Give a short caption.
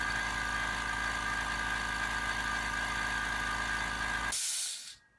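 Anest Iwata FX7601 'PIXIE' oil-free air compressor running with a steady hum and a high whine.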